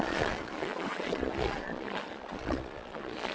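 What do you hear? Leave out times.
River water splashing and lapping at the bank as a hooked sockeye salmon is drawn in near the surface, with wind on the microphone and scattered small knocks.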